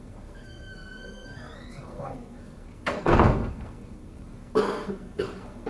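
A short high-pitched squeak, then a loud cough about two and a half seconds in, followed by two shorter vocal sounds near the end.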